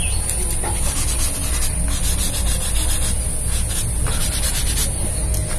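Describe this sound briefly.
Crumpled tissue paper rubbed back and forth over a graphite pencil drawing on paper, blending and smoothing the shading: a steady, continuous rubbing of tissue against paper.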